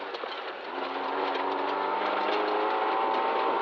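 Rally car engine heard from inside the cabin over road noise, easing briefly and then pulling up steadily through the revs as the car accelerates along the gravel stage.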